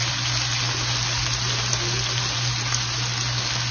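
Hot dogs and small tomatoes frying in oil in a nonstick pan: a steady sizzle flecked with small crackles, over a steady low hum.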